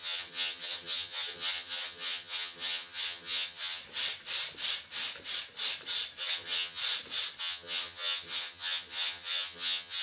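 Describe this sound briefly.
Hand balloon pump inflating a large latex balloon.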